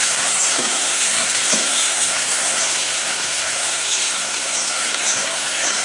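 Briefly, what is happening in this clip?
Watery mustard-paste curry with drumstick pods sizzling and bubbling steadily in a nonstick frying pan on high heat, just after a cup of water went in. A wooden spatula stirs through it, scraping the pan now and then.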